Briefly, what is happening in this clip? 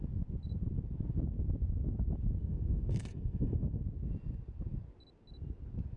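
Wind buffeting the microphone in uneven gusts.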